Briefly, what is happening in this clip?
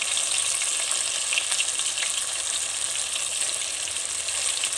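Gram-flour-coated fish pieces frying in hot oil: a steady sizzle with a few sharp clicks.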